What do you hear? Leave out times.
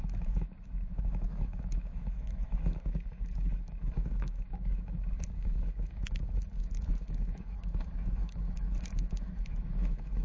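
Riding a mountain bike along a snowy trail: a continuous low rumble of wind buffeting the microphone and tyre noise, with scattered clicks and rattles from the bike. The rumble dips briefly a few times.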